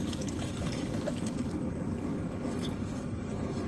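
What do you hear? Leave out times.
Soaked rice being tipped from a bowl into a large pot of boiling water, over a steady low rushing noise.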